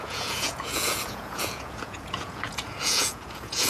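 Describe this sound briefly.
Close-miked eating sounds of two people having mala xiang guo and pork-bone gamjatang.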